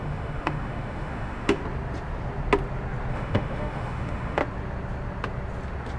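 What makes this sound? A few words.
moisture meter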